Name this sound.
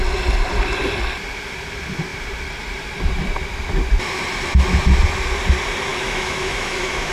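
river rapids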